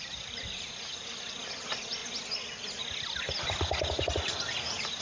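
Forest ambience: a steady high insect hum with scattered short bird chirps. A little under four seconds in comes a quick run of about seven low pulses, the loudest sound here.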